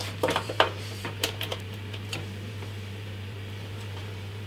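A few light clicks and taps in the first two seconds or so from hands handling the open PC case and its parts, over a steady low hum.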